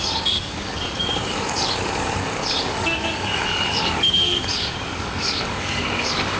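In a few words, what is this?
telephone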